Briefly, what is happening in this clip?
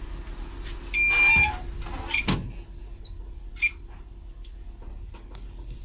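Cab of a ChS4t electric locomotive: a steady low hum with scattered sharp clicks and knocks from the driver's controls.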